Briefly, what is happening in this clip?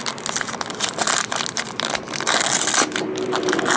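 A trading-card box being opened and the foil wrapper of the pack inside crinkled and torn open by hand: irregular crackling and ripping of foil and packaging, coming and going in clusters.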